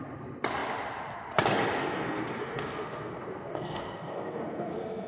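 Badminton rackets striking the shuttlecock during a rally: two sharp cracks about a second apart, the second the loudest, then lighter hits, each ringing on in a large echoing hall.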